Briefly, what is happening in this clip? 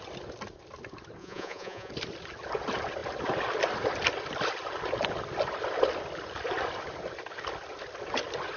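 Choppy sea water sloshing and splashing against the hull of a small outrigger boat, with wind buffeting the microphone.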